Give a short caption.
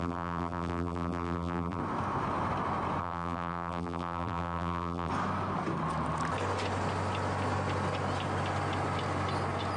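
Engine of a tracked self-propelled howitzer running with a steady low drone.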